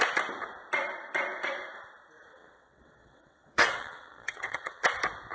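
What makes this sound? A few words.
airsoft rifle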